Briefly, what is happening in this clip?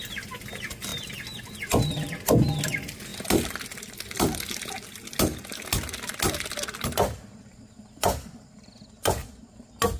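Chickens clucking.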